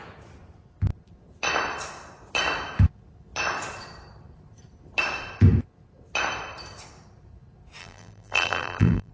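Two kettlebells clinking together with a ringing metallic tone as they are swung, about six times at a steady pace, along with four dull low thuds.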